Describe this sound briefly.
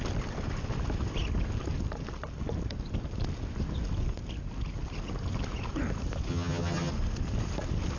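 Kona mountain bike riding fast down a rough stony track: wind buffeting the camera microphone as a steady low rumble, with the tyres crunching over gravel and the bike clattering and ticking over the rocks.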